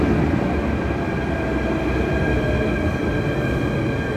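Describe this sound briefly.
MTR K-Train electric multiple unit pulling into the platform and slowing. Its wheels rumble on the rails under several steady high whines.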